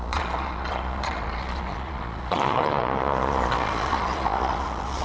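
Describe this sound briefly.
Ice-hockey skates scraping and carving on rink ice, with sharp clacks of sticks and pucks, over a steady low hum.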